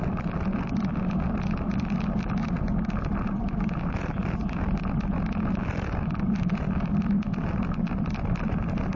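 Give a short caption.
Mountain bike rolling over a rough dirt trail, heard from a camera mounted on the bike: a steady rumble of tyres and wind, with constant small rattles and knocks from the bike and mount.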